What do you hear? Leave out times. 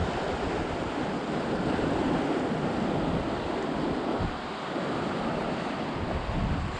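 Sea waves breaking and washing over rocks, rising and falling in surges, with wind buffeting the microphone.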